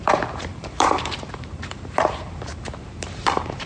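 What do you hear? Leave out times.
Pickleball paddles hitting a plastic pickleball back and forth in a rally.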